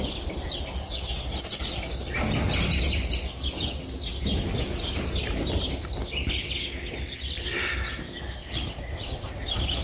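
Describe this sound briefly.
Racing pigeons' wings flapping in flight, faint.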